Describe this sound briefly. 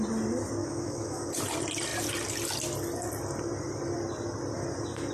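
Water and chicken masala in a steel pot heating on the stove toward the boil for biryani.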